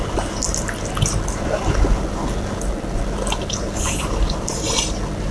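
Eating by hand: fingers squishing and mixing rice with fish curry on a steel plate, and wet mouth sounds of chewing, with many small, scattered clicks and smacks.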